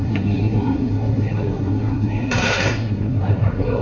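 Metal serving utensil and stainless-steel buffet tray lids clinking, with one longer metallic clatter about two and a half seconds in, over a steady low hum.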